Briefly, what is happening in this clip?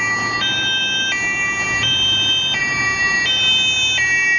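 German fire engines' two-tone sirens (Martinshorn) sounding their alternating high-low pattern, several overlapping, over truck engine and road noise as the vehicles pass.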